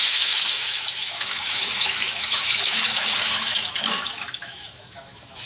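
Beef cooking stock poured steadily from a bowl into a pot of spices tempered in oil and ghee, a splashing pour that tapers off about four seconds in.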